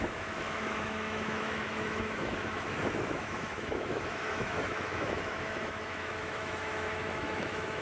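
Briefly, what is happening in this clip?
Wind blowing steadily across the microphone.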